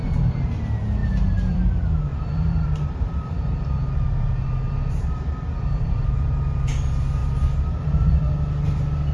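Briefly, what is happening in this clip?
Alexander Dennis Enviro500 double-decker bus heard from the upper deck.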